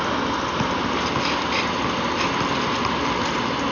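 A basketball bouncing twice on an outdoor concrete court, near the start and about a second in, over a steady engine-like hum.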